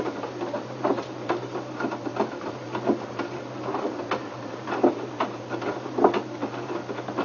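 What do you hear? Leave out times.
LG F1222TD direct-drive inverter washing machine turning its drum in the main wash. A steady low motor hum runs under an irregular patter of knocks and sloshes from the wet laundry tumbling.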